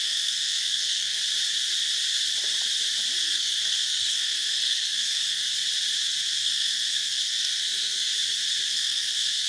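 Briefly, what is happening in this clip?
Steady chorus of insects, a continuous high-pitched drone that keeps an even level throughout.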